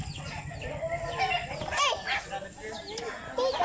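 Chickens clucking faintly, with a short, sharper call about two seconds in.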